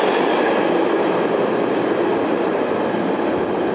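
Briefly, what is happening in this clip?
A freight train hauled by an SBB Re 4/4 II electric locomotive rolls past close by, a loud steady rush of wheels on rail with clickety-clack over the joints.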